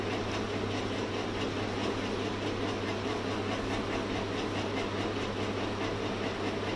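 Steady mechanical whirring with a constant low hum and an even hiss, unchanging in level.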